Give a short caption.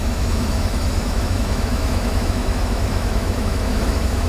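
1929 Ford Model A's engine running steadily at low speed as the car creeps in and sits, a continuous deep rumble with no change in pace.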